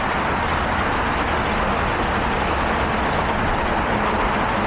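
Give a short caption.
Steady traffic noise from a multi-lane freeway: the continuous rush of tyres and engines from many cars passing below, with a single car going by close on the road at times.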